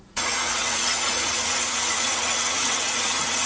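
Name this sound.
shop vacuum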